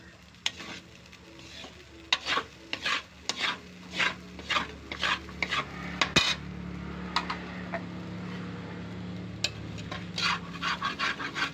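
Spatula scraping and turning fried rice in a large metal wok, a run of strokes about two a second, then a faster run near the end, over a light sizzle of frying.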